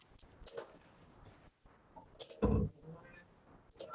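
Two short bursts of computer mouse and keyboard clicking, about a second in and again, louder and with a dull knock, about two and a half seconds in, with near silence between.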